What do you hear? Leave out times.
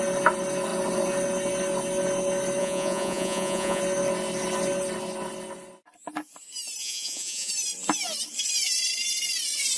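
Belt sander running steadily with a wooden hatchet handle held against the belt.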